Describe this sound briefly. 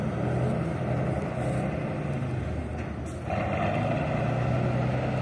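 Tatra trial truck's diesel engine working under load as the truck crawls over rough ground, its note rising and falling with the throttle.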